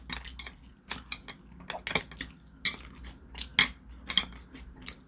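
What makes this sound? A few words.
chopsticks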